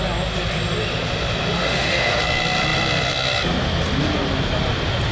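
Steady engine-like drone with faint voices in the background; a high whining band joins in the middle and cuts off abruptly about three and a half seconds in.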